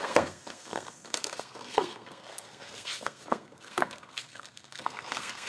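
A printed cardboard product box being pulled apart by hand, with irregular crinkling and tearing crackles.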